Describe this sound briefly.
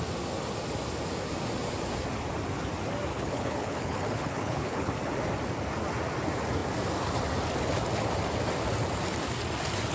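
Rushing water, a loud steady rush with no break.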